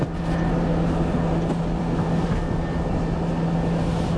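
Combine harvester running steadily: a constant machinery hum with one held low tone throughout.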